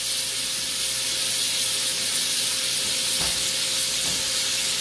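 Swordfish fillets simmering in a frying pan of olive oil and white wine, the sauce bubbling and sizzling steadily.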